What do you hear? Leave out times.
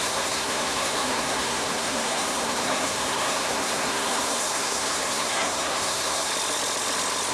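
Caterpillar D6C crawler dozer's diesel engine running steadily as the dozer is driven slowly.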